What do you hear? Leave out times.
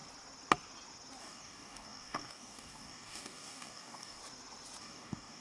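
Wooden stakes being pounded into the ground with a chunk of log.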